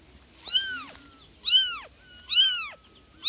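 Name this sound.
kitten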